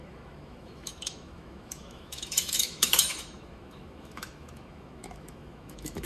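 Light clicks and a brief clatter of plastic measuring spoons being put down on a counter, loudest about two and a half to three seconds in, then a few soft knocks near the end as the plastic lid of a honey tub is handled.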